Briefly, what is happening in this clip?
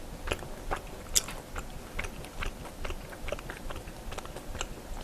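Close-miked chewing and mouth sounds of a person eating spicy stir-fried pork (jeyuk bokkeum) with rice, a steady stream of wet chewing noises with a few sharper clicks here and there.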